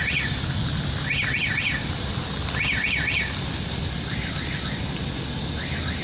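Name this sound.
crossing bell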